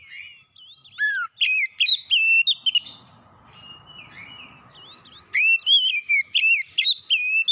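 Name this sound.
magpie-robin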